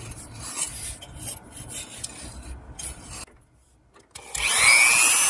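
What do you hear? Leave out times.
Irregular rasping, scraping strokes of hand work on a part. After a brief pause, a small high-speed power tool starts with a quick rising whine and runs steadily, louder than the hand work.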